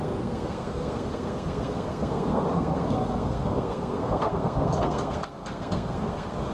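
Thunder rumbling on without a break during a heavy thunderstorm, with rain falling. A few sharp ticks come in the second half, and the rumble dips briefly about five and a half seconds in.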